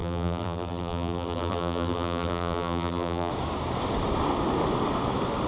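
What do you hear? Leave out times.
Ocean surf washing onto the beach, a steady rushing that swells slowly, with some wind on the microphone.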